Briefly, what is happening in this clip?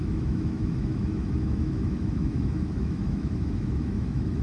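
Boeing 757-300 with its Rolls-Royce RB211 engines running: a steady rumble with a low hum that does not change.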